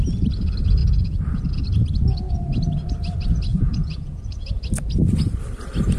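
European goldfinches twittering: a steady run of short, high chirps, several a second. Low wind rumble on the microphone underneath, and a single sharp click about five seconds in.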